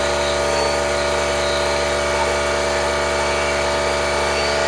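Portable electric air compressor running steadily, its motor drone swelling over the first half-second and then holding even.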